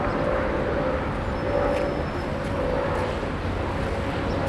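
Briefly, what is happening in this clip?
Airplane flying overhead: a steady droning hum that wavers slightly in pitch, over a constant low rumble.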